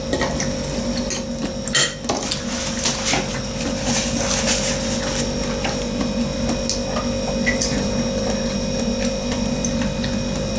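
Eating from a plate with a metal fork: a sharp clink of fork on plate about two seconds in, then scattered small clicks and soft chewing noises. A steady electrical hum runs underneath.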